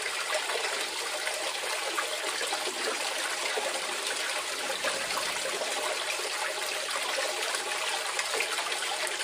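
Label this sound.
sluice water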